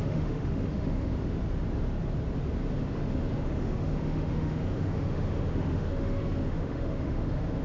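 The 565-horsepower Cummins diesel of a Kenworth T880 dump truck pulling hard at full throttle, heard from inside the cab as a steady low drone, with a brief dip in level about six and a half seconds in.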